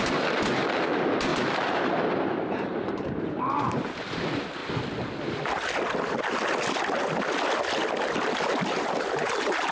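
Water sloshing and splashing as a retriever wades through shallow floodwater carrying a duck.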